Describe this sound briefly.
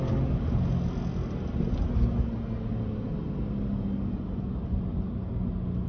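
Subaru Legacy 3.0R's EZ30R flat-six, held in 2nd gear, heard from inside the cabin.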